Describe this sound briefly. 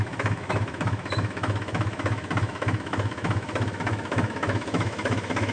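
Diesel tractor engine running steadily, broken by a short gap of silence.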